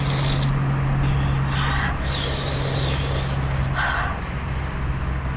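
A person breathing hard through the open mouth, a few hissing breaths with the longest about a second long near the middle, reacting to the burn of extremely spicy chips; a low steady hum underneath.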